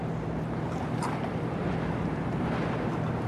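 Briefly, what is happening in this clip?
A general cargo ship passing close by: a low steady drone from the ship over the wash of waves, with wind buffeting the microphone.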